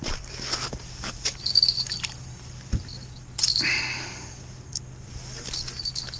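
Boots crunch on snow-crusted ice for a few steps and then stop. About three and a half seconds in there is a brief rustle of clothing and light handling noise as the tip-up's line is taken up at the ice hole.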